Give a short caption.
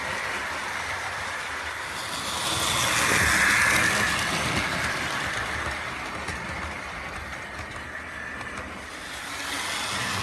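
Model train running on the layout: the electric motor of a model steam locomotive whirring steadily, with wheels rumbling over the track. It swells louder several times as the train passes close.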